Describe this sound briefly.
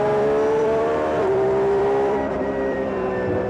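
Porsche 911 GT3 R race car's naturally aspirated flat-six engine heard onboard at racing speed.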